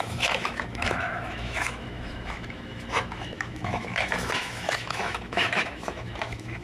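A small paperboard retail box being handled and opened by hand: irregular clicks, taps and scraping rustles as the cardboard flap is worked open and the box is turned over.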